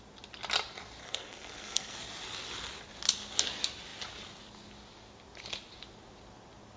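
Parchment paper being peeled off the sides of a baked sponge cake: light crinkling with sharp crackles scattered through the first half and a last few about five and a half seconds in.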